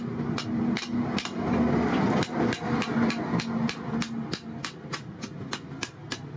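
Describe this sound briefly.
Hand hammer striking red-hot steel from a disc plough blade on a post anvil as a digging hoe is forged.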